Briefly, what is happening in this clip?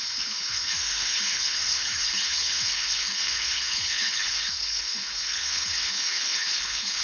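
Handful of light clicks.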